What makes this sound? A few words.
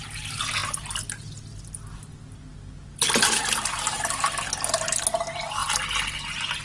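pouring water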